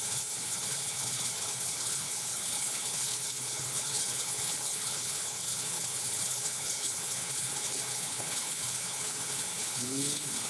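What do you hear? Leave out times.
Chopped vegetables sizzling in a stainless steel saucepan on an induction cooktop: a steady hiss.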